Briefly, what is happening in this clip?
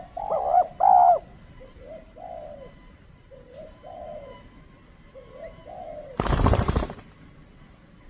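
Spotted doves cooing in repeated short phrases of several notes, louder and fainter calls alternating.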